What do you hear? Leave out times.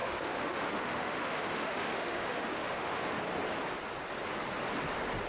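Small, gentle sea waves breaking and washing up a sandy beach.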